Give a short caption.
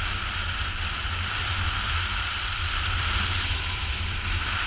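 Rushing air on a GoPro HERO4 Black's microphone in paragliding flight.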